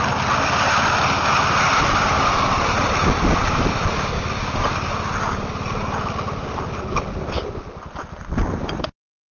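Two-stroke snowmobile engine running steadily under load while it tows another sled over bare dirt and gravel, with the scrape and rattle of the skis on the ground. The sound cuts off suddenly near the end.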